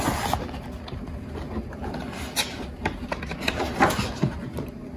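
Paper pages of a hardcover picture book being turned and handled: several faint rustles and soft taps.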